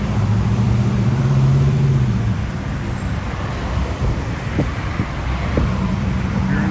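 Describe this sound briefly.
Freeway traffic noise from a moving car.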